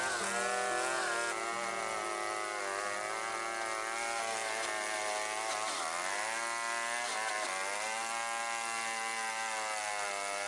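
STIHL 070 two-stroke chainsaw running at full throttle while cutting through an acacia log. Its pitch sags and recovers as the chain bites into the wood, most clearly about five and a half and seven seconds in.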